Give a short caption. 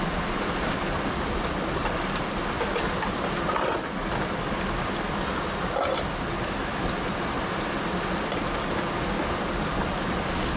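Shallow river rushing over rocks, a steady hiss of running water.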